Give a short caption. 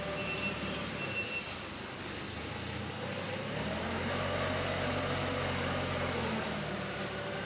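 Forklift's reversing alarm beeping repeatedly over its running engine, with a few clanks.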